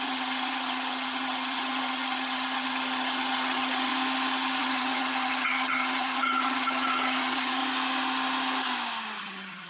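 Small fan of a benchtop solder fume extractor running steadily with a low hum and airy hiss, over a few light clicks and knocks of tools being set down about five to six seconds in. Near the end a click switches it off and the fan winds down, its hum falling in pitch as the hiss fades.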